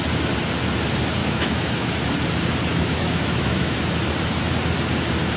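Steady rushing hiss of moving air in a vehicle workshop, with one faint click about one and a half seconds in.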